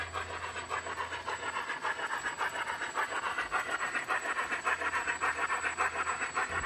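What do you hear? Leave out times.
Large-scale garden-railway model trains running: wheels clicking fast over the track with a steady rushing rumble that grows louder.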